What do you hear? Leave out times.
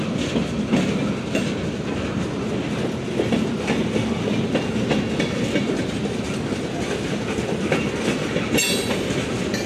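Freight cars rolling past on jointed track: a steady rumble of steel wheels on rail with clickety-clack.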